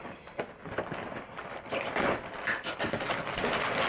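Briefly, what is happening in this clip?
Aluminium foil crinkling and crackling as it is pulled back and crumpled off a foil pan of cookies.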